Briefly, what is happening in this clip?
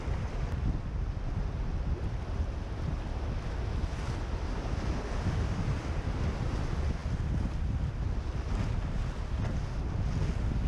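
Steady rushing of whitewater around a canoe running a rapid, with heavy wind rumble on the camera microphone.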